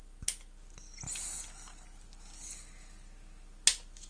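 Sprue cutters snipping plastic model parts from the sprue: two sharp clicks, a small one about half a second in and a louder one near the end, with a soft hiss of the plastic being handled between them.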